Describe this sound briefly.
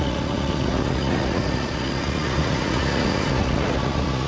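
Four-wheeler ATV engine running steadily while under way, with gusts of wind buffeting the microphone now and then.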